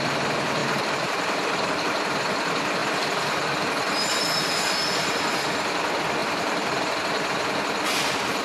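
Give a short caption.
Steady road-traffic noise of a stop-and-go jam with engines idling and creeping.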